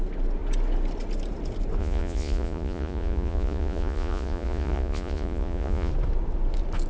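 Steady wind buffeting the microphone on a small open boat, with water washing against the hull and a few light knocks.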